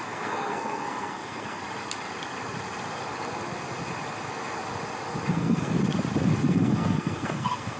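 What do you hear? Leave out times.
Steady outdoor background noise.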